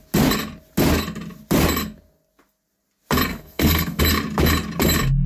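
Hard hammer blows on a flexible TPU 3D-printed RC-car wing clamped in a steel bench vise: three heavy strikes, a pause, then five quicker ones, several leaving a short metallic ring from the vise. The wing does not crack.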